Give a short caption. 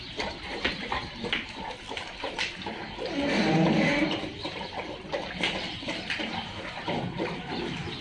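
A pack of dogs eating hard rusks handed out to them: scattered crunching and mouth clicks.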